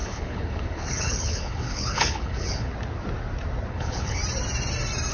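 Servo motors of a wireless pan-and-tilt camera mount whirring in spurts as it pans, a high hissy whir about half a second in and again near the end, with one sharp click in between, over a steady low rumble.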